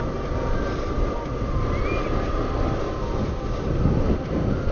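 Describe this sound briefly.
Yamaha Fazer motorcycle ridden along a road, its engine running under heavy wind rumble on the microphone.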